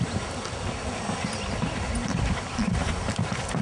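Hoofbeats of a horse cantering on sand arena footing: irregular dull thuds, with one sharper, louder knock near the end.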